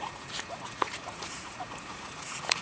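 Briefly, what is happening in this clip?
Guinea pigs squeaking and munching fresh grass.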